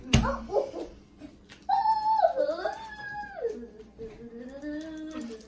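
Two dull thumps right at the start, then about two seconds in a long wordless whining vocal that slides down in pitch and trails on for nearly four seconds.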